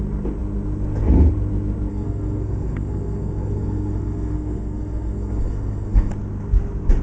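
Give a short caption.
A steady low hum, broken by scattered clicks and knocks.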